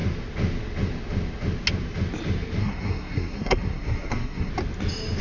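Plastic dashboard parts rattling and knocking, with a couple of sharp clicks and a brief squeak near the end, as the A/C control panel, snagged on its wiring, is worked loose from the dash.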